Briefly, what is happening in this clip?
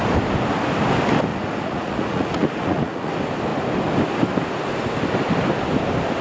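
Wind buffeting the microphone: a loud, gusty rushing noise with no clear tone in it.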